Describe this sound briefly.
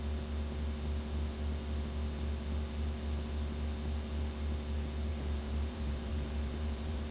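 Blank videotape playing back: a steady hiss with a low electrical hum underneath, with no other sound.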